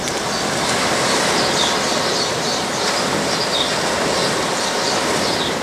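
Steady outdoor background noise with many short, high chirps scattered irregularly through it.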